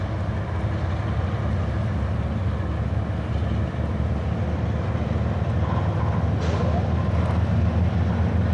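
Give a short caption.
CSX diesel locomotives and coal hopper cars rumbling across a steel railway trestle.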